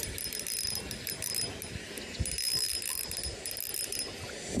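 A small Shimano 1000-size spinning reel being cranked to bring in a hooked fish, its gears and workings clicking in spells. A single dull thump near the end.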